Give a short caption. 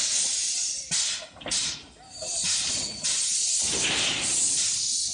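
FCL 353 narrow-gauge steam locomotive venting steam.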